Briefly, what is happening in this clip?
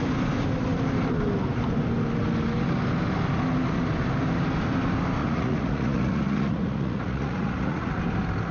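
John Deere 6155R tractor's six-cylinder diesel engine running under load while it pushes a front snow plow. Its pitch rises and falls slowly several times as the revs change, over a steady rumble.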